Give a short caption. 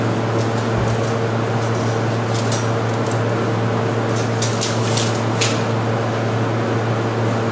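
Scattered metal clinks and knocks as hand tools, a clamp and a tape measure are handled against a steel tube frame, over a steady shop machinery hum.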